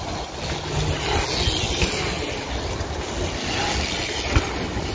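Steady rushing noise with an uneven low rumble, the sound of wind on the camera microphone.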